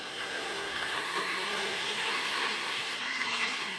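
Countertop blender motor running, grinding soaked urad dal dry in a glass jar before any water is added. The motor runs steadily and winds down near the end.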